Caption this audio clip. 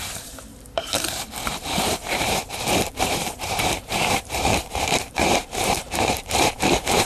I used a Zoom H4n Pro capsule mic to record a wooden mortar and pestle. I filled it with bird seed (small seeds) and used a variety of techniques to grind the seed down. I also tapped the sides of the mortar with the pestle. This sound is in mono.